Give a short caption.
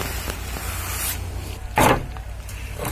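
Sharp knocks and clinks of a steel crosscut saw blade and its riveted handle bracket being handled on a wooden slat table.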